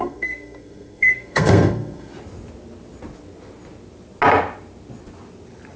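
Panasonic microwave oven's keypad beeping three short times as it is set, followed by two loud sharp knocks.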